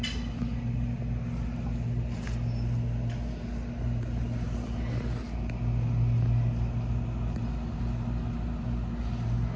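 A steady low machine hum with a constant pitch, with a few faint clicks.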